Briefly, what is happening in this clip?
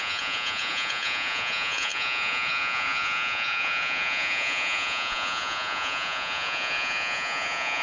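HO-scale model train running, with its wheels and motor making a steady running noise and a whine that rises and falls.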